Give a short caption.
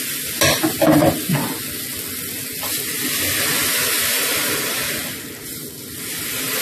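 Crêpe batter sizzling on the hot plate of an electric crêpe maker as it is poured and spread thin. The hiss starts suddenly.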